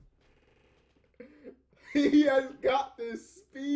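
Speech: an anime character's voice speaking Japanese in short phrases, starting about one and a half seconds in.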